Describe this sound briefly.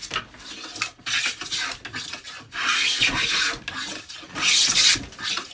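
A Record No. 5 iron bench plane being pushed along a wooden board: about six separate hissing strokes of the blade shaving the wood, with a few short clicks between them as the plane is set back for the next pass. The blade has been backed out to take very thin shavings.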